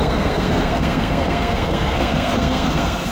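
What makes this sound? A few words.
train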